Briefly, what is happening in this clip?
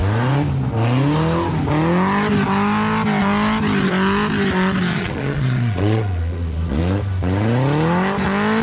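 Off-road buggy engine revving hard and dropping back again and again, its pitch rising and falling many times, as the buggy works through deep mud.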